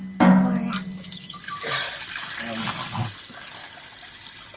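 Water sloshing, dripping and trickling as rice is rinsed by hand in a small metal pot and the cloudy rinse water is poured off into a wok. About half a second in, a short steady-pitched voice-like call is the loudest sound, with a shorter falling one near the middle.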